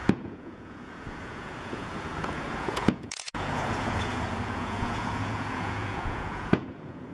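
Aerial fireworks shells bursting: three sharp bangs about three seconds apart, over a steady low background rumble. The sound cuts out briefly just after the second bang.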